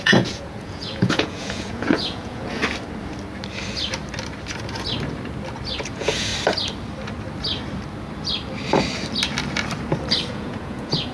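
Handling noises as red metal LED driver boxes and their wires are fitted into an open LED floodlight housing: scattered clicks, taps and light knocks, the sharpest a knock about half a second in.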